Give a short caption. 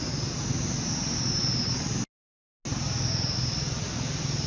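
Steady outdoor background noise.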